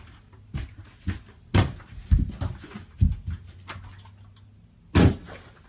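A filled plastic soda bottle being flipped: a run of light knocks and footsteps, then one loud thud about five seconds in as the bottle comes down, over a faint steady low hum.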